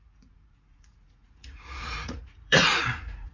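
A person coughing twice, the second cough louder and sharper.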